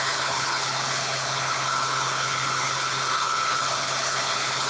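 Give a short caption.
Robot-mounted palm sander running steadily on a wooden slab, a loud even whir with a constant hum.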